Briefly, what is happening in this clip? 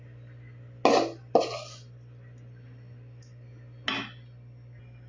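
Metal spoon clinking and scraping against metal cookware: a couple of faint taps.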